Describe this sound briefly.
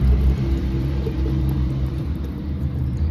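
Water poured in a steady stream from a black metal kettle into a porcelain teapot, filling it onto loose tea.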